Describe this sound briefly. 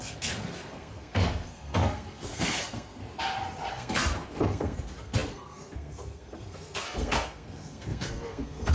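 Wooden kitchen cabinets knocking and thumping as they are handled and fitted.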